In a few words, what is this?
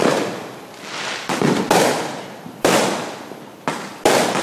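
fireworks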